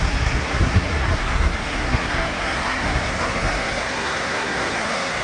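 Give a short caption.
Waterfall pouring into a rocky pool: a steady rush of falling water throughout, with a few short low rumbles on the phone's microphone.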